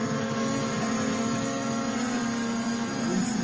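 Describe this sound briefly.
Small quadcopter drone hovering, its propellers giving a loud, steady buzz that wavers slightly in pitch.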